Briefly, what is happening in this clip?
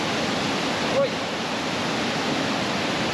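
Waterfall rushing over rocks at close range, a steady, very noisy hiss of white water that fills the whole sound.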